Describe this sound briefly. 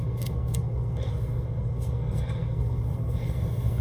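Teeth of a small plastic comb scratching a dry, flaking scalp between braids: a rapid run of fine scrapes and clicks.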